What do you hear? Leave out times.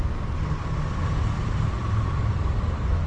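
A car driving, heard from inside the cabin: steady low engine and road rumble.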